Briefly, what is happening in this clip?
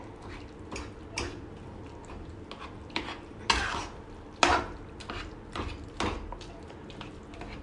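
A metal spatula scrapes and knocks against a kadhai in irregular strokes as boiled vegetables are stirred and mashed while they fry.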